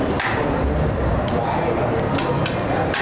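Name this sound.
tongs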